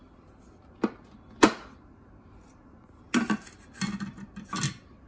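Hard plastic clicks and knocks of a Thermomix TM5's mixing-bowl lid being fitted and the measuring cup set into the lid: two sharp clicks about a second in, then a short run of clatter a little past the middle. The mixer motor is not yet running.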